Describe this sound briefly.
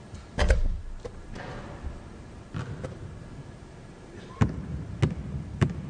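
A basketball free throw.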